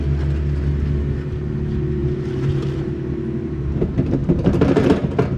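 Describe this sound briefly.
Diesel engine of a compact construction machine running steadily.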